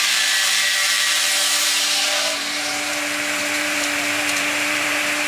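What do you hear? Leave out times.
KP58 horizontal circular sawmill, its pair of horizontal circular blades driven by two electric motors, running with a steady hum.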